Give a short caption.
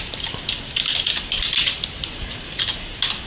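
Typing on a computer keyboard.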